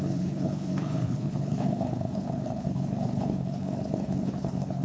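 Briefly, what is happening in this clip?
BMW E36 M3's S52 straight-six idling after a cold start, heard through a B&B Performance cat-back exhaust at the twin tailpipes.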